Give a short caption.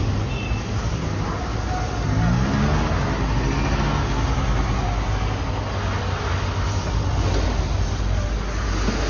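Steady low rumble of motor vehicle engines, with faint voices now and then.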